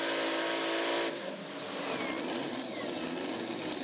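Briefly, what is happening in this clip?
Modified pulling tractor's engine at full throttle, dragging the weight sled.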